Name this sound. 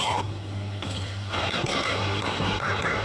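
coffee machine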